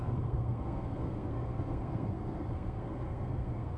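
Steady road and engine noise inside a moving car's cabin, tyres rolling on asphalt at cruising speed, with a constant low drone.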